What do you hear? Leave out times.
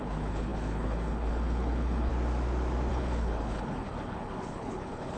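Car driving along a town road, heard from inside the cabin: steady road and engine noise, the engine's low drone swelling and fading several times, with a few brief whooshes.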